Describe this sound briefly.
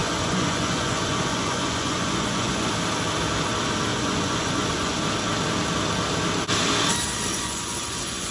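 Band sawmill blade ripping through a beam of old, very hard coconut timber: a steady rushing sound.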